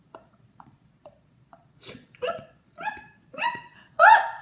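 A woman's voice making gulping 'glu, glu' drowning noises for a sinking crocodile: a few soft mouth pops, then a run of short gulping cries, each rising in pitch, coming quicker and growing louder near the end.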